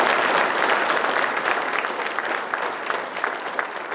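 Audience applauding, loud at first and slowly dying down, with single claps standing out in the second half.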